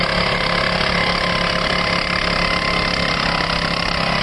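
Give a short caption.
Small gasoline engine of a two-man Maki earth auger running steadily under load as the bit bores into the ground.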